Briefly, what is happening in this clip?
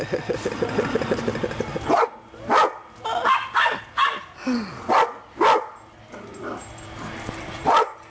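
Several small dogs barking and yipping over and over in short, sharp calls as they play.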